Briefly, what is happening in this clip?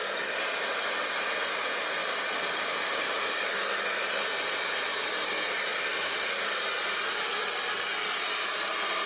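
Hand-held hair dryer blowing steadily.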